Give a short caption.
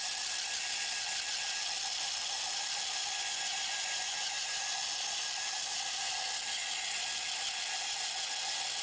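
Small battery-powered electric motor and plastic gear train of a homemade tracked model tractor running steadily, a constant high-pitched mechanical whir with gear and track rattle.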